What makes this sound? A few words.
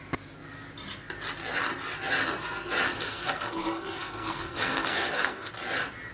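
spoon stirring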